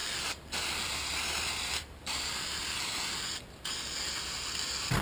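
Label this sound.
spray can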